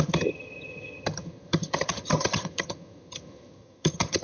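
Typing on a computer keyboard: quick runs of keystrokes in three bursts, the longest and loudest about two seconds in, with short pauses between.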